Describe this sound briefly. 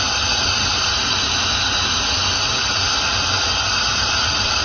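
Steady hiss with a low rumble from a gas stove burner heating a flat steel griddle.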